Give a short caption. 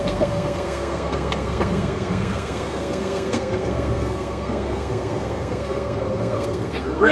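A motorboat's engines run at steady cruising speed: a constant drone with a steady whine, over the rush of water and wind.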